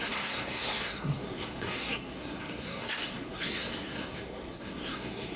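Crinkling and rustling of paper food packaging being handled, in irregular bursts, with the sharpest crackle about two and a half seconds in.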